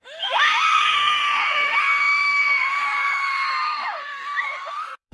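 Many voices screaming together, swelling in just under half a second in and holding for about five seconds with wavering pitches, then cut off abruptly.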